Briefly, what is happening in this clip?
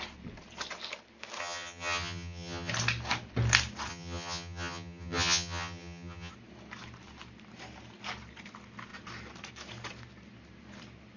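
Hands squeezing and kneading a glossy glitter slime mixed with small foam beads, giving bursts of wet, sticky clicks and crackles.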